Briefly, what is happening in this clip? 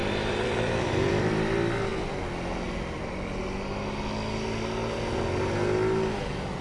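Small GY6 four-stroke scooter engine running under way, its pitch rising and falling several times as the scooter accelerates and slows.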